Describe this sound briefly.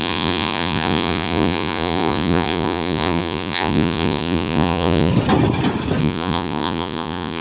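Massey Ferguson tractor engine running steadily, with a few sharp knocks and rattles over it.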